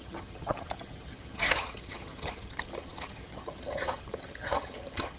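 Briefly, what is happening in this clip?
Close-up eating sounds: steady chewing with small wet clicks, broken by several louder crisp crunches as a pan-fried green onion pancake (buchimgae) is bitten.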